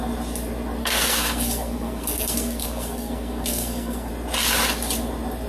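Breadcrumbs pinched from a plastic container and sprinkled by hand over a shredded-cheese topping: a few brief, faint rustles, over a low steady hum.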